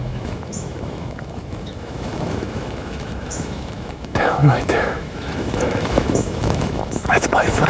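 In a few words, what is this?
whispering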